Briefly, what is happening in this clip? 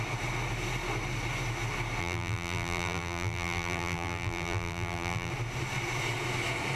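Carrier jet aircraft engines running at high power on the flight deck: a loud, steady high whine over a deep hum.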